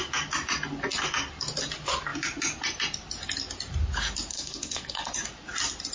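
Logitech G604 gaming mouse buttons clicked over and over, a run of faint, sharp clicks several times a second, with a soft low thump about three and a half seconds in.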